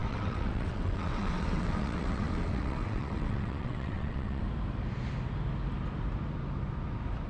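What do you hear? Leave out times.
Steady low engine hum of idling vehicles over general traffic noise.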